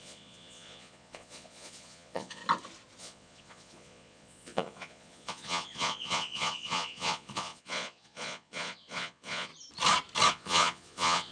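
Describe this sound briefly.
A coconut being grated on a scraper.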